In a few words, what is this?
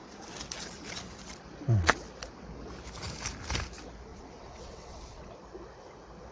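footsteps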